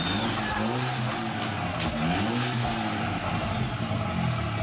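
Golf 7 GTI's turbocharged 2.0-litre four-cylinder engine, freshly swapped in and just started for the first time, running and revved twice: the pitch rises and falls each time, with a high whine swelling along with each rev.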